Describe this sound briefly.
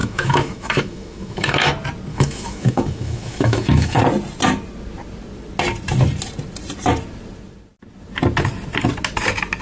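Clicks, taps and scrapes of the hard plastic case and parts of a video cassette winder being pried apart with a screwdriver and a flat metal tool.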